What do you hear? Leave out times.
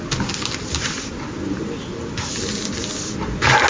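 Paper and card being handled on a tabletop: faint rustles and small ticks.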